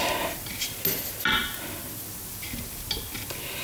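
Steadicam Merlin 2 stabilizer being handled on its stand as its arm is swung round: a faint click about a second in, a sharper knock just after, and a few light ticks near the end.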